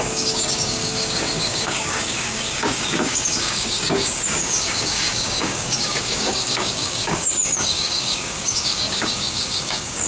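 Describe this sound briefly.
Outdoor summer ambience.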